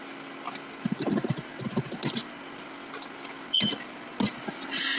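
Computer keyboard keystrokes and mouse clicks, scattered and irregular, with a few louder single presses in the second half.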